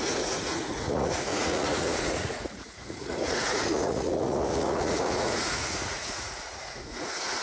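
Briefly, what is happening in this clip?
Skis sliding and scraping over tracked snow on a downhill run, with wind rushing over the microphone.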